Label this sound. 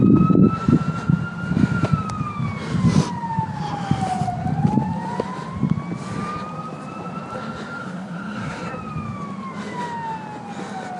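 siren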